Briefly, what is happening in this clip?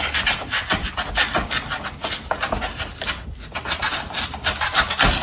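Craft knife cutting through a molded paper-pulp egg crate along a seam: a fast run of short scratchy strokes.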